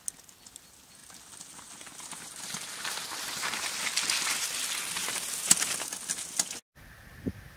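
Tyres of a loaded mountain bike rolling over a wet, muddy, stony track, with scattered clicks and crackles, growing louder as the bike comes past close by. The sound cuts off abruptly about a second before the end.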